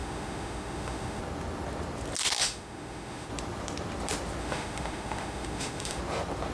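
Handlebar tape being wrapped by hand onto a drop handlebar: a short, loud crackle a little under two and a half seconds in, then a sharp tick and a few faint crinkles of the tape and its backing paper.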